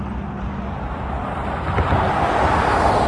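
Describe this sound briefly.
Two cars passing by on the highway, their tyre and road noise swelling and fading away.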